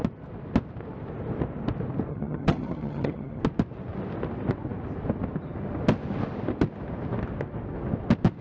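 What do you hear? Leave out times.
Fireworks display: a dense, irregular run of loud shell bursts and sharp bangs over a continuous rumble of further explosions.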